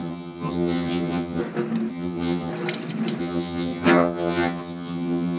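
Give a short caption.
Tap water running steadily into a sink as a foam air filter is washed out under it.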